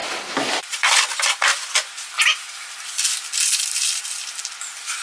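Thin hardboard back panel laid onto the bookcase frame with a few light knocks and clatters, followed by the crinkling rustle of a small plastic bag of nails being handled.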